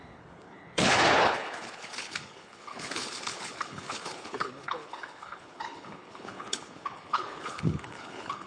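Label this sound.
shotgun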